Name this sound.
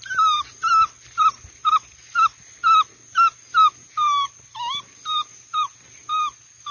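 puppy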